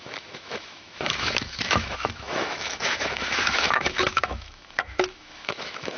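Split firewood logs being handled and set down on snow, knocking against each other, with rustling and crunching between the knocks; one sharp knock stands out about five seconds in.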